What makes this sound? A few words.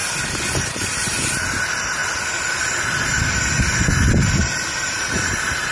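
aerosol can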